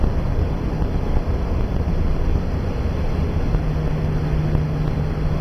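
Intercity passenger train's coaches rolling slowly past: a steady low rumble with wind on the microphone. A low steady hum comes in about three and a half seconds in and holds for about two seconds.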